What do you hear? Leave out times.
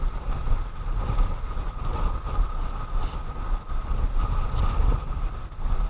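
Wind buffeting the microphone over a steady hum of traffic.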